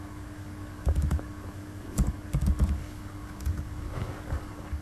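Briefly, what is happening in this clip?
Computer keyboard typing.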